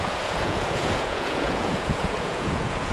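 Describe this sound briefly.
Fast, high river water rushing and splashing through small rapids around a canoe, with wind buffeting the microphone.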